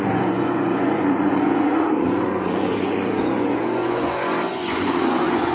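Jet boat's 4.8-litre LS V8 engine running steadily under throttle, its pitch climbing a little between one and a half and two and a half seconds in and then holding.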